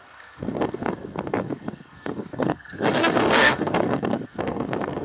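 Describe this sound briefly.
Wind buffeting the microphone in loud, uneven gusts, with a voice faintly heard at times.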